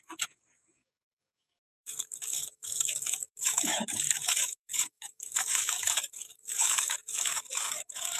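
Aluminium foil crinkling and rustling in irregular bursts as hands unwrap a foil parcel of chicken, starting about two seconds in after a near-silent pause.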